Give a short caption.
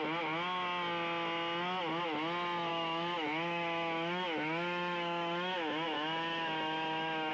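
Chainsaw engine running at high revs under load.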